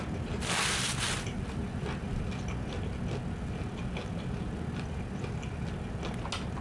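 A person chewing a mouthful of fried chicken: soft mouth sounds and a few small clicks, with a brief noisy rush about half a second in, over a steady low hum.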